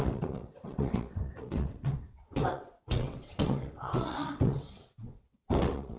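Irregular thumps and slaps as a rubber balloon is batted about by children in a small room, with a few short voice sounds between them.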